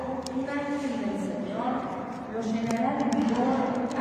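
A person's voice speaking, with no words made out, and a few faint clicks.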